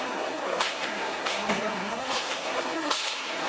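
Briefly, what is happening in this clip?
Automatic sandpaper disc-cutting press running.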